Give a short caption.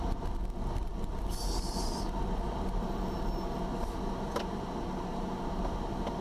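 Car driving slowly on a rough dirt road, heard from inside the cabin: a steady low engine and tyre rumble with scattered small knocks from the uneven surface.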